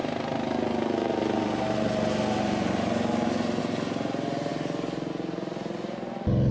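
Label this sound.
aircraft engine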